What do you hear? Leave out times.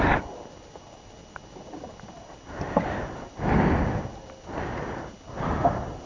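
Breathing close to a helmet-mounted microphone.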